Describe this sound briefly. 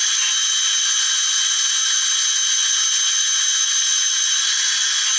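Metal lathe running with a bushing held in its chuck, a steady high whine over a hiss.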